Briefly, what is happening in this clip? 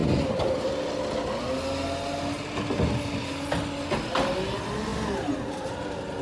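Side-loader garbage truck's engine running while its hydraulic bin-lifting arm works, with a whine that glides up and down in pitch.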